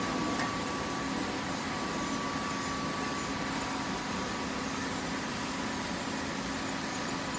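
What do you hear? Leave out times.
Automatic horizontal hydraulic baler running: a steady mechanical hum of its hydraulic power unit, with faint held whining tones that come and go.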